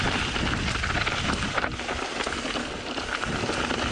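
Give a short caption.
Wind buffeting an action camera's microphone over a mountain bike riding down a rocky dirt singletrack. The tyres rumble over dirt and gravel, and the bike gives repeated short knocks and rattles as it crosses rocks.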